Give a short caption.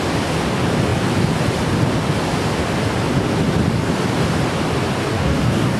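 Steady wind buffeting the microphone over the rush of river water past a moving boat.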